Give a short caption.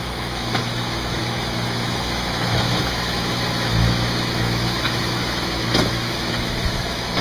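Ditch Witch SK650 mini skid steer's engine running steadily, with a few short sharp knocks along the way.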